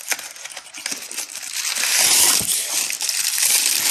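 Tissue paper crinkling and rustling as it is unwrapped by hand from a small item, growing louder from about two seconds in, after a few light clicks of a small cardboard box being opened.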